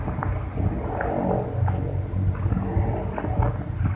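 Outdoor background rumble, low and steady, with faint scattered ticks.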